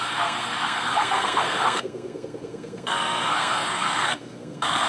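Grundig eTraveller VII portable shortwave radio's speaker playing static hiss in three bursts of one to two seconds each, cutting off sharply between them as the radio scans and mutes from one frequency to the next. Faint traces of a voice come through in the first burst.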